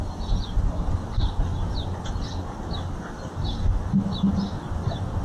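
Small birds chirping in the trees, short high notes repeating a few times a second, with faint low thumps underneath.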